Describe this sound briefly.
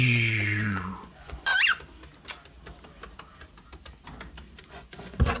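Fingers scratching and tapping on a cardboard box, with small clicks and rubbing throughout.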